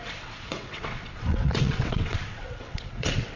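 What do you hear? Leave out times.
Shuttlecock kicks in a rally.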